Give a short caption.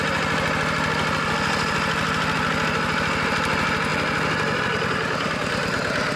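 Kubota walking tractor's single-cylinder diesel engine running steadily under load as it pulls a tiller through wet paddy mud.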